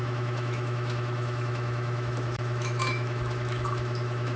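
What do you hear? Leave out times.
A steady low electrical hum, with a few brief clicks and knocks of eating at a table, like a spoon against a ceramic bowl.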